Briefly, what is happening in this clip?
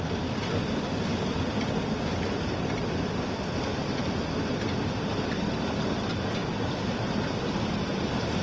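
Combine harvester running while reaping rice, its diesel engine and cutting and threshing machinery giving a loud, steady mechanical noise that does not change.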